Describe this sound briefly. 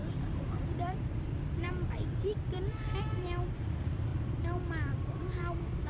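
A boy reading aloud in Vietnamese from a schoolbook, over a steady low rumble of street traffic.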